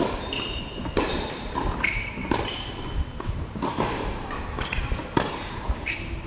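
Tennis balls being struck by rackets and bouncing on the court during rallies: a string of sharp pops and thuds, about one or two a second, with brief high squeaks between them.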